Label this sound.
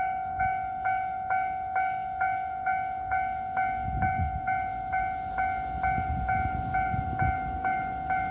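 crossing alarm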